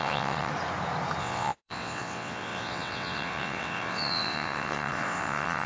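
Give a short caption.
Steady rushing background noise.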